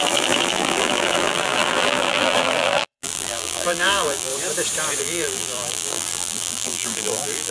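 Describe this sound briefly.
Live-steam model Ivatt 2-6-2 tank locomotive with its cylinder drain cocks open, blowing steam forwards strongly.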